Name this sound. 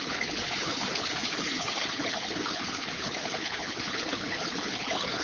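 water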